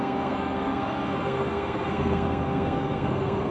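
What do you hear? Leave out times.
Large diesel engines running steadily near a shed-hauling trailer: the truck's diesel and the trailer's hydraulic generator.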